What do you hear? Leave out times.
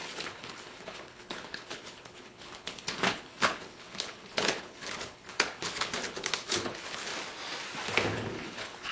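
Thin clear plastic drop-cloth sheeting crinkling and rustling in irregular bursts as it is handled and wrapped around a PVC frame.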